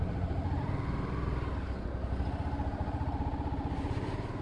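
Honda sport motorcycle's engine running at low revs as the bike moves off slowly, its pitch rising a little about half a second in and then holding steady.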